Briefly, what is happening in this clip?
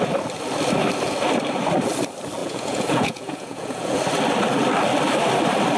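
Wind rushing over the microphone of a bike-mounted camera on a road bike at speed, a rough noise that rises and falls, with a few brief lulls.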